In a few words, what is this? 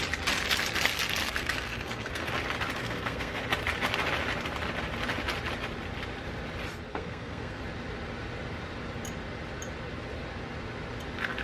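plastic bag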